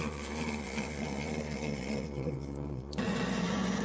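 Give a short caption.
Garbage disposal motor running with a steady hum while hot water runs into the drain, grinding a foaming disposal-cleaning tablet.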